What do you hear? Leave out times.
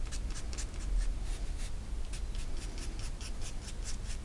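Pastel pencil scratching in quick short strokes on smooth card stock, shading the sea.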